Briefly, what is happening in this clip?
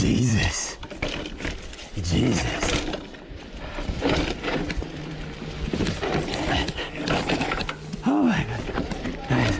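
Mountain bike clattering and rattling over a rough dirt singletrack, tyres crunching on dirt and stones, with irregular knocks from the bumps.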